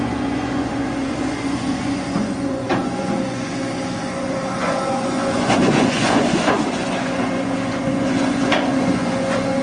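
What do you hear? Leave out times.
Caterpillar long-reach excavator's diesel engine running steadily at work.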